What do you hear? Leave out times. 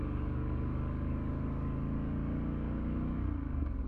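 Triumph Scrambler 900's 900cc parallel-twin engine through a Vance & Hines exhaust, heard from the moving bike; its note rises and falls with the throttle.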